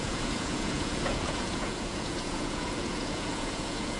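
Steady low rumble with an even rushing hiss and a faint steady hum, the machine-and-water noise of a fishing boat running at sea.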